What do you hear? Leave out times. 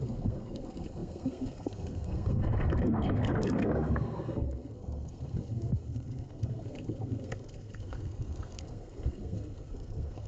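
Scuba regulator breathing heard underwater.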